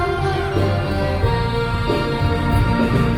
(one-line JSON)
{"title": "Guanghua Rd., Luzhou, New Taipei City - Traditional temple Festival", "date": "2013-10-22 17:00:00", "description": "Traditional temple Festival, Binaural recordings, Sony PCM D50 + Soundman OKM II", "latitude": "25.08", "longitude": "121.47", "altitude": "10", "timezone": "Asia/Taipei"}